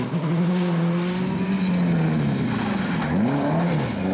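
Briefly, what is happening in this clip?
Rally car engines revving hard on a stage. The pitch climbs steeply and drops back again and again with each gearshift and lift-off, as several cars go through in turn.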